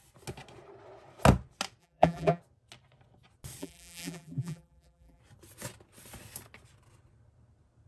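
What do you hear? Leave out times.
Books and boxed albums being slid off a shelf and handled: scattered scrapes, cardboard rustling and light knocks.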